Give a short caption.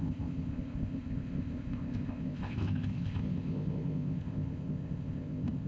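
Sport motorcycle engines idling, with riders blipping the throttles again and again so the revs rise and fall in quick surges.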